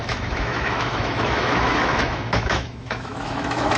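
Lionel O-gauge model train on the layout: a steady mechanical whirr and rattle over a low hum, with two sharp clicks about two and a half seconds in.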